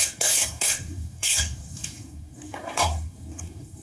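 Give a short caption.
Steel spoon clinking and scraping against a stainless steel plate as chopped onion is pushed off into a bowl.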